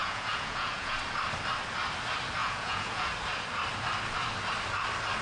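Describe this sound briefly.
Model trains running around a layout.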